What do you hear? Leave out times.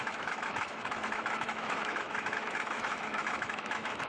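Alpine coaster sled running down its tubular steel track: a steady, loud rumble and rattle of the wheels on the rails, with a faint hum that comes and goes.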